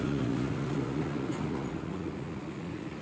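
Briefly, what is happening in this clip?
Road traffic.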